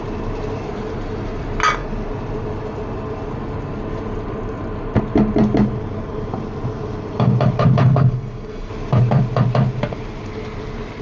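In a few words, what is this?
cooking pan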